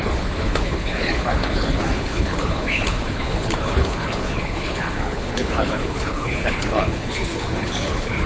Henan Road, Shanghai - Line 10 (Shanghai Metro)
from Laoximen Station to Yuyuan Garden Station, Binaural recording, Zoom H6+ Soundman OKM II
Shanghai, China, November 2013